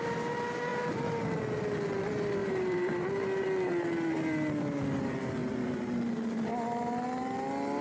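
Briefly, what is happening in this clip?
Yamaha R6 600cc inline-four racing motorcycle engine at high revs, accelerating through the gears: the pitch climbs and steps down at each upshift.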